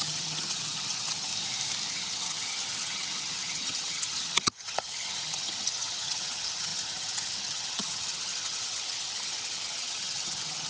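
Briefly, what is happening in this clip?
Steady outdoor background hiss.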